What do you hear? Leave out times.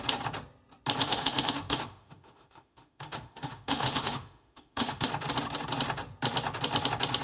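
Fast typing on a 1975 Royal Custom III manual portable typewriter: typebars striking the platen in rapid runs of clicks with short pauses between them.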